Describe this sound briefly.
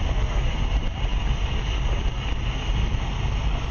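Outdoor ambience: a steady low rumble with a murmur of distant voices.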